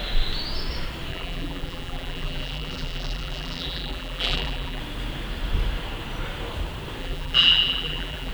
Münzgasse, Tübingen
Mittelalterliche Gasse mit Fachwerkhäusern, Fußgängerzone.